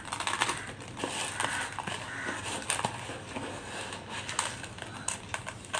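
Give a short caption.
Wet para crystals squeezed and crushed by hand in a plastic bowl: a crunchy crackle made of many small sharp clicks.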